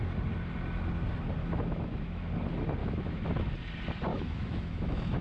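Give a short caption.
Johnson 35 hp two-stroke outboard running steadily at speed, pushing an aluminium boat through choppy water, with water rushing and splashing along the hull. Heavy wind buffets the microphone throughout.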